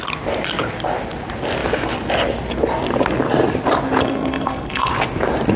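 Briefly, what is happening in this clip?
Close-miked eating of a slice of pizza topped with fries and cheese: bites and chewing, with many sharp, irregular crunches all the way through.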